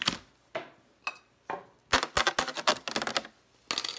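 Clear plastic meat tray handled and set down on a tile countertop: a few separate clicks and knocks, then a dense run of crackling plastic clicks from about two seconds in.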